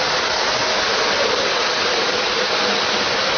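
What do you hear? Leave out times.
Model electric trains running on the layout's track: a steady whirring rumble of wheels and motors that does not let up.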